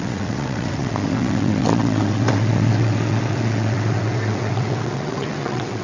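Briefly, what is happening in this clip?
A motor vehicle's engine passing by.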